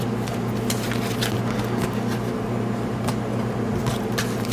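Trading cards being flipped through by hand: a handful of soft, scattered card flicks and slides over a steady low hum.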